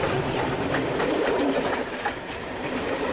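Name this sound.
steam train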